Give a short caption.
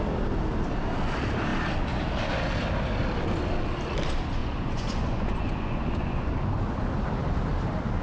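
City street traffic heard from a moving electric scooter, over a steady low rumble of wind and road vibration at a handlebar-mounted microphone.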